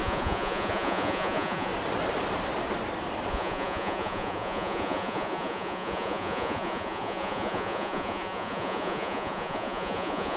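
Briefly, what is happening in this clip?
Container freight train hauled by an EF210 electric locomotive running across a steel girder railway bridge: a steady, dense rumble of wheels on rails that eases slightly as the last wagons go by.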